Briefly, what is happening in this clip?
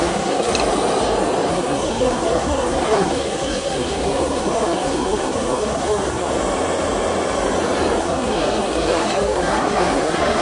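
Handheld butane gas torch burning steadily, a constant rushing noise of the flame as it is played over a wooden hammer handle to scorch it.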